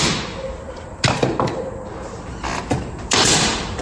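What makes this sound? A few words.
nail gun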